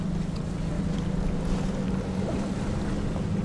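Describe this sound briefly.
Steady low engine drone carrying across the water.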